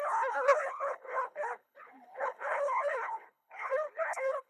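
A pack of hounds (bluetick, redbone and black-and-tan coonhounds and beagle mixes) baying and yelping together, many voices overlapping in rising and falling calls. The chorus is loud and breaks off briefly twice.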